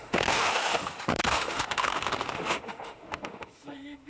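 A car colliding at about 55 km/h with the back of a braking car just ahead, picked up by the dashcam inside. A sudden loud impact comes about a third of a second in, followed by a dense clatter of crunching and sharp knocks for about two and a half seconds that fades near the end.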